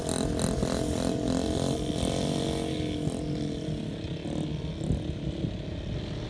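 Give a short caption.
Small single-cylinder four-stroke dirt bike engine running and revving, its pitch rising and falling as the throttle opens and closes.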